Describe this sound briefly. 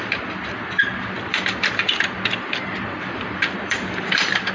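Small clicks and taps of homemade model combine harvester parts, a header and its reel frame, being handled and fitted together by hand.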